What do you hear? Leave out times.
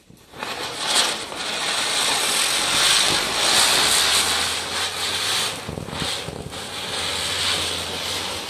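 Ground spinner firecracker (chakri) whirling on concrete and hissing steadily as it throws off sparks.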